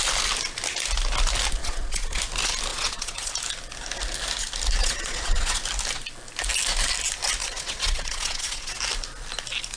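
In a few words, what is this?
card pack wrapper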